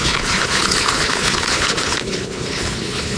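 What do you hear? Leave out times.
Baitcasting reel being cranked on a retrieve.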